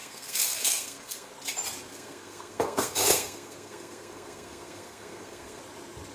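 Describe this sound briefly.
Crockery and cutlery clattering.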